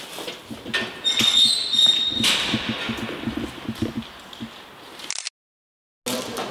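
Footsteps crunching and scuffing over a floor strewn with debris, with a brief high squeak about a second in. The sound drops to dead silence twice, at the start and near the end.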